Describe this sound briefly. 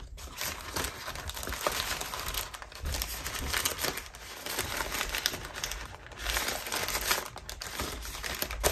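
Packaging being unwrapped by hand: plastic and paper crinkling and tearing, with scattered clicks and knocks of parts being handled.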